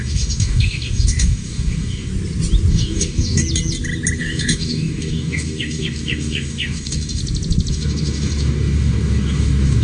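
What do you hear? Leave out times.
Wild birds chirping and singing.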